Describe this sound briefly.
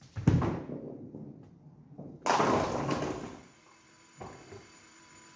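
Nine-pin bowling: a ball thuds onto the lane and rolls.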